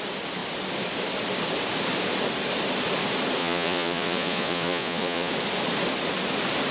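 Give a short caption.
Steady rushing of falling water from the cascades of the Ripaljka waterfall on the Gradašnica river.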